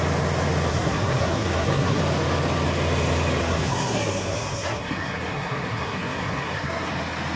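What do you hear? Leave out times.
Shantui SD16 crawler bulldozer's diesel engine running under load.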